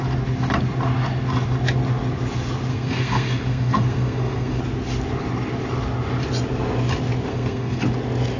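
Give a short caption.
A steady low motor hum.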